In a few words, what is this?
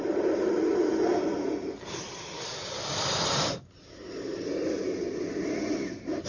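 snake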